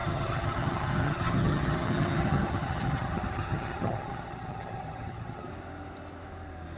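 Case IH Quadtrac tractor's big diesel engine working under load while the front dozer blade pushes soil. The engine and track noise then fade steadily as the machine drives away.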